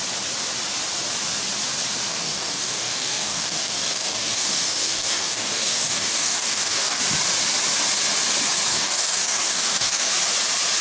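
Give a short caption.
Steady rush of falling water from a waterfall, growing steadily louder.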